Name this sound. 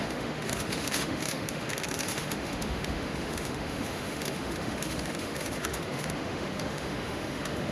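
plastic container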